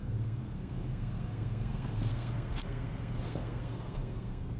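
Steady low rumble with a few short crackles near the middle.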